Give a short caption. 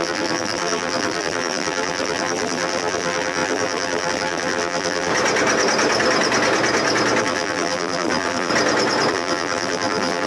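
Drill press running steadily, its bit working into the nail holes of a steel horseshoe held against it by hand.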